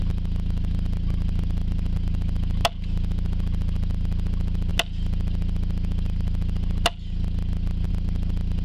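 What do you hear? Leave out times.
A vehicle engine running steadily, heard from inside the cab.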